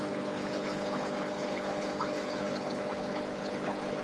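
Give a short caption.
Aquarium pump running with a steady hum, under the light trickle of moving water with small scattered drips.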